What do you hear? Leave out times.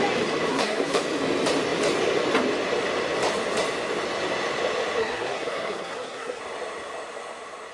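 Passenger train of blue coaches running past, a steady rumble with the wheels clicking over the rail joints in an irregular clatter.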